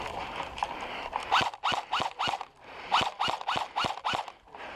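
Airsoft electric gun fired on semi-auto in quick succession, a sharp mechanical shot with a short motor whine each time. Four shots come about one and a half seconds in, then six more about three seconds in, roughly three a second.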